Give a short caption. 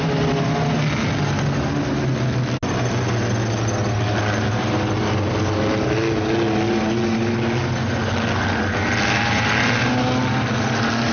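Several four-cylinder compact-class race cars running flat out together, their engines overlapping and rising and falling in pitch as they pass and lift for the turns.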